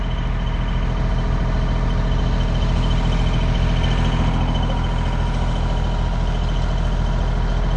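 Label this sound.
truck engine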